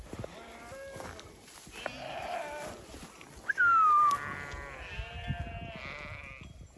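Sheep bleating in a flock: a few faint calls, then the loudest about three and a half seconds in, a high bleat that falls in pitch and ends in a sharp click, followed by a lower, longer bleat.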